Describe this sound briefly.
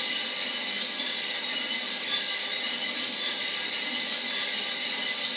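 Coffee drum roaster running mid-roast: the drum turning with beans tumbling inside, over steady motor and fan noise with a faint whine.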